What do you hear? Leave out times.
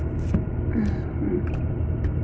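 Raw chicken wings being pulled apart and handled in a plastic tray: soft wet squishing with scattered small clicks and crackles, over a steady low hum.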